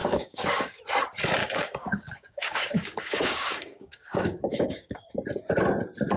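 Irregular bursts of close rubbing and scraping handling noise.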